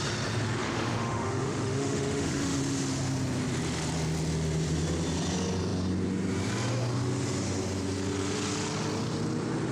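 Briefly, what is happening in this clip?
A steady procession of motorcycles riding past one after another, their engines overlapping without a break, each engine note rising and falling as it goes by.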